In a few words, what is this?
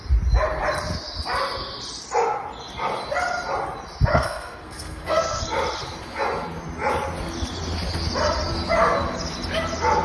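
dog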